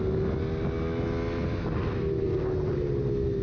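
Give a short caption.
Pit bike's single-cylinder engine ridden hard round a track.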